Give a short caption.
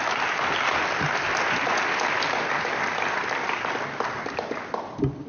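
Audience applauding.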